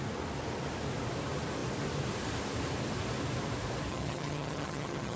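A fast, shallow river rushing over rocks and a small weir: a steady, even wash of white water.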